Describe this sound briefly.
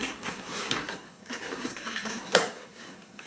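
Plastic Easter eggs clattering and cardboard storage boxes knocking on a tabletop as they are handled.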